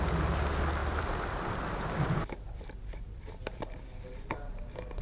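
Heavy rain pouring down on a road, a loud even hiss over a steady low hum, cutting off abruptly about two seconds in. After that, quieter outdoor sound with scattered sharp clicks and taps.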